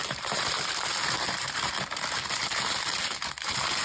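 Small clear plastic bags of diamond-painting drills crinkling and rustling as they are handled and packed away.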